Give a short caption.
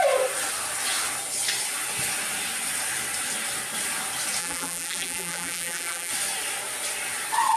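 Handheld shower head spraying water steadily onto a wet dog's coat, a continuous hiss.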